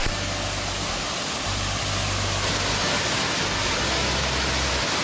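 Waterfall: the steady, even rush of water falling from a height onto rock.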